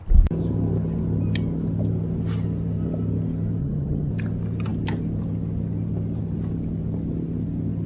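A boat motor running at a steady hum, setting in suddenly about half a second in after a thump, with a few faint clicks over it.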